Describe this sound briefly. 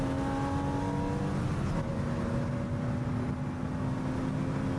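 Porsche Boxster S race car's flat-six engine heard from inside the cockpit, pulling hard with its pitch climbing through each gear.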